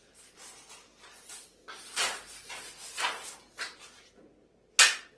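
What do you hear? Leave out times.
Sheets of paper being handled and shuffled, in short irregular rustles.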